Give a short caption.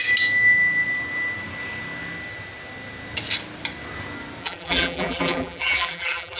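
Steel spatula clattering and scraping against a non-stick tawa as a thin chapati is worked on it.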